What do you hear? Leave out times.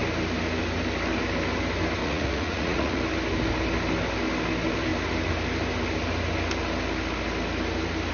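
A steady mechanical hum with a hiss over it, carrying a few faint held tones.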